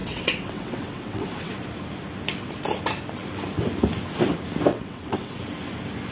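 Scissors snipping through fabric and batting, trimming the corners of a sewn cushion square: a few quick snips at the start and another cluster about two and a half to three seconds in. Soft fabric rustling follows as the piece is handled.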